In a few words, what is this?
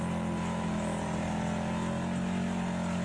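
UTV engine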